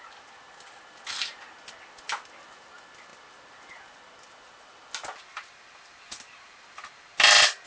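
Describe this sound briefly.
Small metal parts and hand tools clicking and clattering on a workbench as nuts, washers and guide rails are fitted into an airgun's body. Sharp knocks come at uneven intervals.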